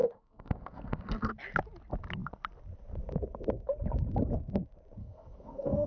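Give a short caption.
Lake water sloshing and gurgling against a GoPro held at the waterline, muffled as waves wash over the camera, in irregular surges with a few brief dropouts.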